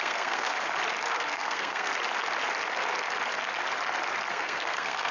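Applause from many people clapping in a large parliamentary chamber, an even, dense clatter of hands with no break.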